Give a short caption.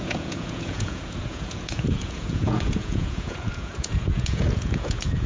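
Open wood fire burning under a large cooking pot.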